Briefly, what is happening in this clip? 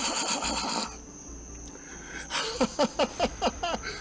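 A man gasping and crying out in pain from the burn of Da Bomb hot sauce. First comes a rasping, forceful exhale.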